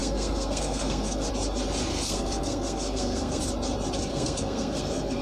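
Hands rubbing briskly over a cloth-covered back during a massage: a quick, rhythmic swishing of several strokes a second, with one louder stroke a little over one and a half seconds in.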